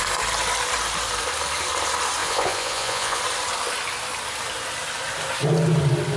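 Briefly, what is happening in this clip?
Beef ribs sizzling as they fry in hot oil in a pressure cooker, a steady hiss with a short knock now and then.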